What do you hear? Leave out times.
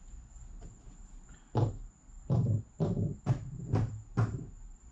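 Casino chips clacking as they are picked off stacks and set down on a felt craps table layout.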